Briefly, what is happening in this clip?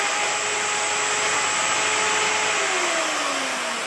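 Makute CP003 1600 W rotary car polisher with a wool bonnet running free at full speed, a steady electric motor whine.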